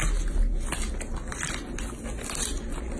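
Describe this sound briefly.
Baby macaques biting and chewing an ear of corn.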